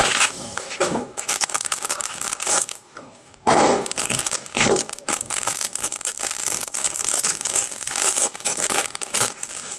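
Plastic wrapper crinkling and tearing as a stack of trading cards is unwrapped by hand, in quick rustling bursts, with a short pause about two and a half seconds in and a sharp loud crackle just after.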